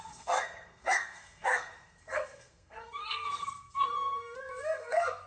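Tibetan mastiff puppies barking: a run of four high yapping barks about half a second apart, then a drawn-out whine that wavers in pitch, then more barks near the end.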